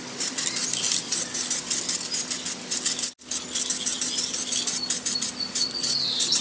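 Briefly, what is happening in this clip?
Aerosol spray-paint can hissing as candy yellow paint is sprayed onto a motorcycle wheel rim.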